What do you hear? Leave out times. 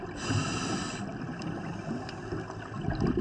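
Scuba regulator breathing underwater.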